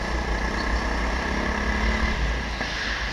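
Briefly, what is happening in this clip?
Rental go-kart running at speed around a track, heard from its onboard camera: a steady drive sound over a heavy low rumble of vibration.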